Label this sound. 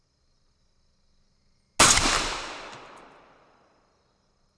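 rifle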